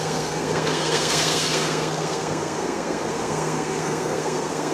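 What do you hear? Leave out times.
Hitachi Kiesel KMC 400 long-front demolition excavator working: its diesel engine hums steadily while the demolition shear crunches and breaks concrete.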